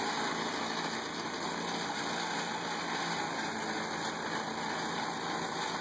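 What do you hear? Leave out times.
Vermeer BC600XL wood chipper running steadily with a constant engine hum.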